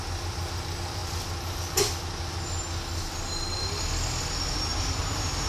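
Steady low drone of a bus's engine and road noise, heard from inside on the upper deck of a double-decker, with a single sharp click or knock about two seconds in.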